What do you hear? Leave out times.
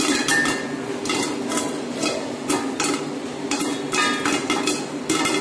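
Popcorn kernels popping in hot oil inside a covered kadai.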